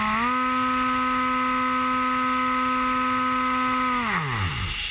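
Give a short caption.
Comet RC flying wing's motor and propeller, heard from the onboard camera: a steady high whine at full throttle.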